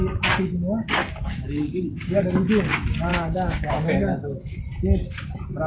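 People talking in the background, their words not clear; only conversation, no other distinct sound.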